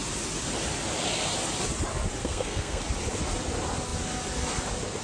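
Cutting torch burning through metal: a loud, steady rushing hiss with low rumble and a constant fine crackle.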